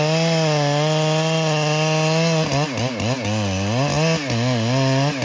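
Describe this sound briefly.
Large Husqvarna two-stroke chainsaw running at high revs.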